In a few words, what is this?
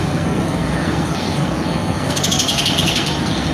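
bird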